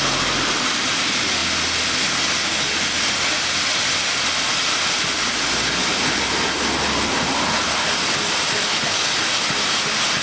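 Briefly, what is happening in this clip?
USATC S160 2-8-0 steam locomotive No. 6046 standing still, with a loud, steady hiss of escaping steam.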